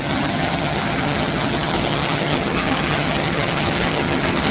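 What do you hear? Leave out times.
Rushing water of a rocky river cascade: a steady, even roar of falling white water that grows a little louder as the cascade is approached.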